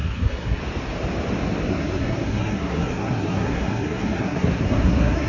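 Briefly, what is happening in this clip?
Surf breaking and washing up on a sandy beach, with wind rumbling on the phone's microphone.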